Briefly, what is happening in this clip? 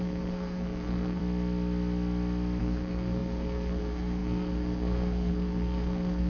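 Steady electrical mains hum: a constant buzz of 60 Hz and its overtones, unchanging throughout.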